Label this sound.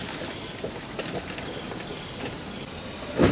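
footsteps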